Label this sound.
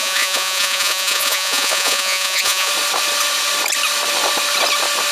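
pencil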